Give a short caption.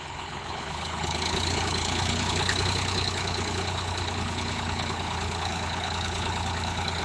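Sonalika DI 750 tractor's diesel engine running at raised revs while its hydraulics tip a sand-loaded trailer.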